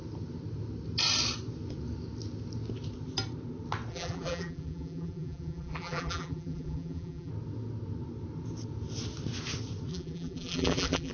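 A metal ladle and serving spoon clinking and scraping on a stainless steel plate as food is served: a handful of short knocks and scrapes, the loudest cluster near the end, over a steady low hum.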